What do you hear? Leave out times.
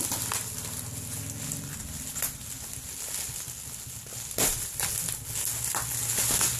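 Plastic bubble wrap, a thin single-layer kind, crinkling and crackling as it is handled and pulled off packages by hand.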